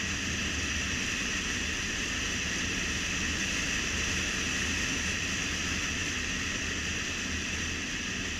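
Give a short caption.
Car driving at speed on a winding road.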